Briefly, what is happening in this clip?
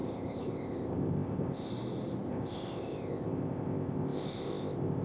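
Steady low room hum.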